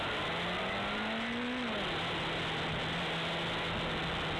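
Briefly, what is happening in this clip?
Yamaha FZ6 N's stock 600 cc inline-four engine accelerating.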